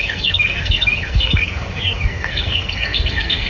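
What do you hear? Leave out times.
Small birds chattering continuously, many quick overlapping chirps sliding downward, over a low rumble of wind on the microphone with occasional low thumps.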